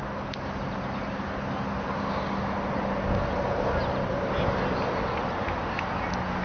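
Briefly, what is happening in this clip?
Open-air field ambience: a steady low hum.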